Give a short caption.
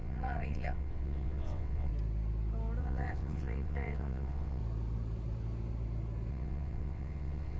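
Car engine and road noise heard from inside the cabin while driving, a steady low hum.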